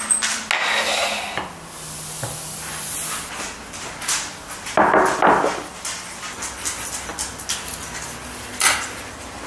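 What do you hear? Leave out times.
A drink poured from an aluminium can into a glass of ice, trickling and dripping, among small clicks and clinks of containers and dishes.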